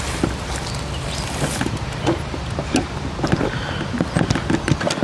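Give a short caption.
Wind rumbling on the microphone of a moving bicycle.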